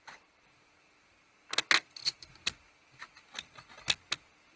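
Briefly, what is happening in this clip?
Metal parts and hand tools of a vintage McCulloch chainsaw being handled and fitted during reassembly: scattered clicks and knocks.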